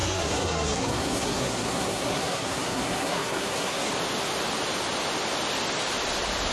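Steady rushing noise of ocean surf, like waves churning, with no speech. A low drone swells in near the end.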